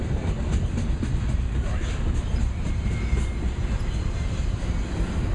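Double-stack container well cars rolling past on the rails: a steady low rumble of steel wheels on track, with a few light clicks.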